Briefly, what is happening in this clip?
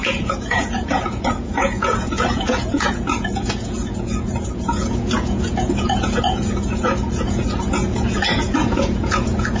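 Wire whisk beating eggs and sugar in a glass mixing bowl, its wires clicking and tapping against the glass in a quick, irregular run of light clicks.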